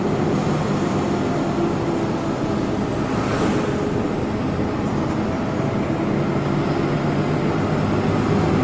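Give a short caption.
Truck engine running as heard inside the cab while driving.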